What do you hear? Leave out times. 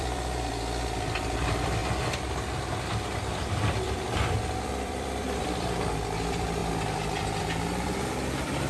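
Backhoe loader's diesel engine running and working, its revs stepping up and down as the front bucket pushes and spreads gravel on a dirt road, with scattered short knocks.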